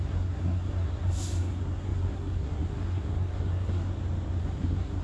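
Semi truck's diesel engine idling steadily, heard from inside the cab as a low drone, with a short hiss about a second in.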